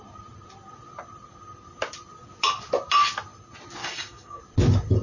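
Kitchen utensil clatter while batter goes into a nonstick frying pan: a spoon clinking and scraping against the bowl and pan, loudest about two and a half seconds in, then a heavier knock near the end.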